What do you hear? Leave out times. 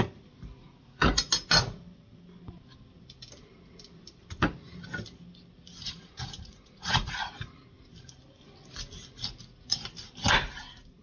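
Chef's knife cutting a whole raw chicken apart on a bamboo cutting board: irregular sharp knocks of the blade on the wood with short scraping and cutting sounds between them.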